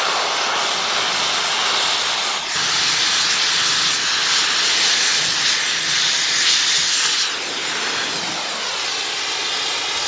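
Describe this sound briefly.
QCC 4900 Series powder cutting torch cutting through stainless steel and cast iron: a loud, steady hiss of the oxygen jet and flame. Iron powder fed into the flame lets it cut these metals, which a standard torch handles poorly.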